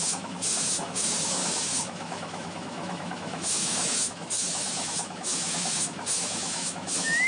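Gravity-feed paint spray gun hissing in short bursts as the trigger is pulled and released: about eight sprays of under a second each, with a pause of over a second between the third and fourth. A steady low hum runs underneath.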